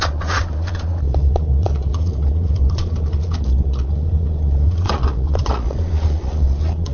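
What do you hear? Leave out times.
O-scale three-rail track sections with plastic roadbed clattering and clicking as they are handled and snapped together.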